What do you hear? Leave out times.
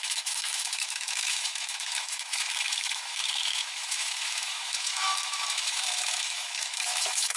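Small metal clicks and rattles of nuts being threaded by hand onto the window's mounting studs.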